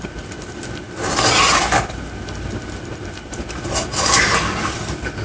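Raw shrimp being stirred and tossed with cornstarch and spices in a stainless steel mixing bowl: soft, wet scraping and rubbing in two bouts, one about a second in and one about four seconds in.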